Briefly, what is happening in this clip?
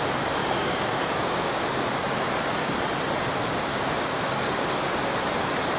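Crickets chirping steadily over an even background hiss.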